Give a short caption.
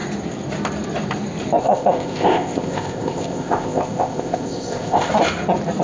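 Aseel rooster clucking.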